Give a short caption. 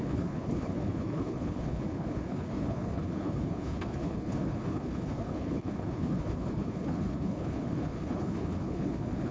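Steady cabin noise inside an Airbus A320-232 on approach: the even rush of air past the fuselage mixed with the hum of its IAE V2500 turbofan engines.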